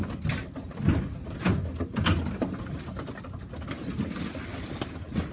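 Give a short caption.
Tippler pigeons cooing in the loft, with scattered knocks and shuffles on the woodwork.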